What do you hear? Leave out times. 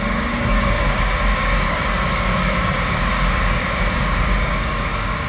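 BMW 328i's straight-six engine running hard uphill, its pitch rising and falling with the revs, over a steady rush of wind and road noise.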